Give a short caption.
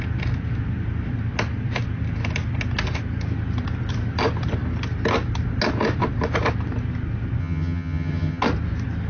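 Metal clinks and clicks of a wrench, nuts and copper cable lugs as battery cables are bolted onto terminal studs, coming in scattered clusters, over a steady low hum.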